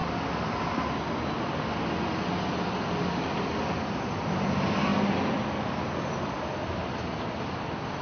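Steady city street traffic noise, with a passing vehicle swelling louder about four seconds in and fading again.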